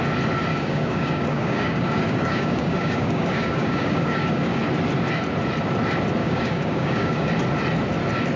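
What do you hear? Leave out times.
Loud, steady cab noise of a VR Dr12 diesel-electric locomotive under way: a constant engine drone with a thin high whine held over it.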